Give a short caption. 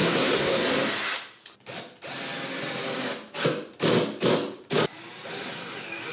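Milwaukee cordless drill spinning a small bit into the cherry cabinet frame, its motor whining in stop-start pulls of the trigger.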